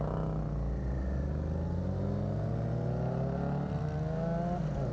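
Yamaha FZ6R's inline-four motorcycle engine accelerating away from a stop, its pitch rising steadily, then dropping once near the end as it shifts up and starting to climb again.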